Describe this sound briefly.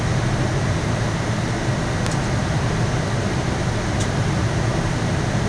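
Steady low rumble of a Boeing 787-9's flight deck in flight on approach.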